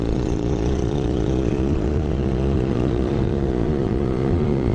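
Honda CBR600RR's inline-four engine running at speed, its note rising slowly and steadily, under heavy wind rumble on the helmet microphone.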